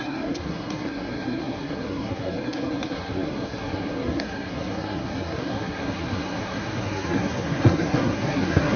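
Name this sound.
electric locomotive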